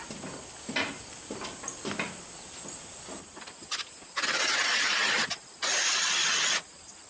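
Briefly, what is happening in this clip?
Footsteps up a ramp and across a wooden floor.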